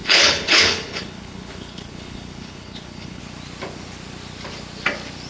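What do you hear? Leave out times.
Sharp knocks and clicks from hand work on an aluminium carport frame.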